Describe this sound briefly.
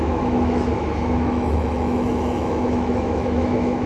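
Palembang LRT light-rail car running, heard from inside the cabin: a steady rumble with a constant droning hum.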